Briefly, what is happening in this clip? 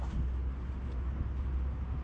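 Outdoor street ambience dominated by a steady low rumble.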